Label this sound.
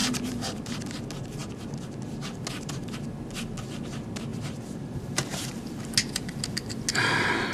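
clicks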